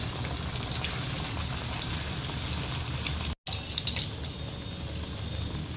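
Flattened rasabali patties of chhena dough deep-frying in hot oil in a kadai: a steady sizzle of bubbling oil. It cuts out for an instant about three seconds in, with a few sharper spits just after.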